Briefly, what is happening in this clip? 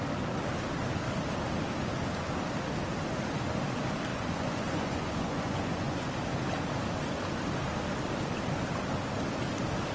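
Fast, shallow river rushing over rapids: a steady, even rush of water.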